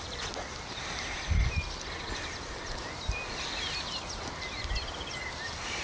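Outdoor ambience in a pasture: small birds chirping and trilling in the background over a steady hiss, with a few low thumps, the loudest about one and a half seconds in.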